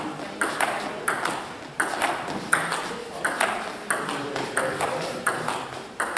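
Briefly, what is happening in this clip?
A long table tennis rally.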